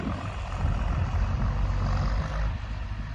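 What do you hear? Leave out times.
Engine of an old tractor with a backhoe attachment running as it drives away.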